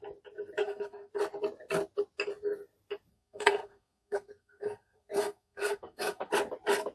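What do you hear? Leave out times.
Plastic oil bowl of an air-line lubricator being screwed back on by hand.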